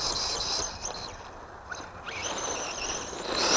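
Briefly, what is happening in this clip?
Radio-controlled buggy driving on a gravel track: its motor whines over the crunch of its tyres on gravel.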